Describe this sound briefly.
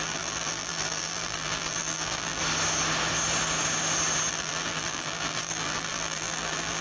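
Hot air rework station blowing through its nozzle onto a BGA chip, heating the solder so the chip can be lifted off the circuit board.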